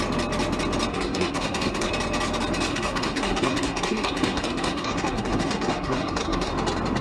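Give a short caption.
John Deere tractor engine running steadily and driving a John Deere HX20 rotary mower through its 540 PTO, the mower running smoothly without heavy vibration.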